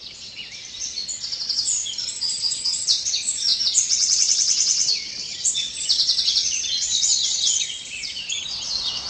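Several songbirds singing at once: a dense chorus of overlapping chirps, whistles and fast trills.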